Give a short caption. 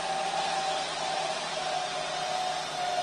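Dell PowerEdge R730 server's cooling fans running fast during boot, "getting a little angry".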